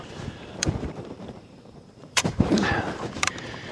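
A muzzle-loading flintlock rifle fires about two and a half seconds in: a sharp crack that dies away over about a second. A few fainter clicks come before and after.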